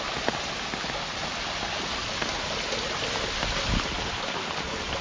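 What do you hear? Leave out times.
Heavy rain falling.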